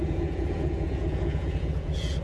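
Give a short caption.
Vehicle engine idling, a steady low rumble.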